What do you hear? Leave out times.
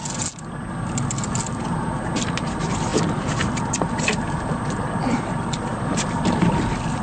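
Steady hum of an idling boat engine, with many scattered sharp metallic clicks and rattles from the fishing reel and tackle as a big shark is fought on a heavy rod.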